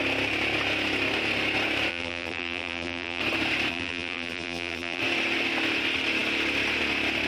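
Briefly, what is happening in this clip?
Motorcycle engine running at a steady speed while the bike is ridden, a constant drone with no change in pitch or level.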